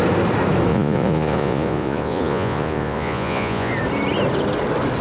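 Steady outdoor background noise beside open water: a continuous low rumble and hiss, with a few faint high chirps around the middle.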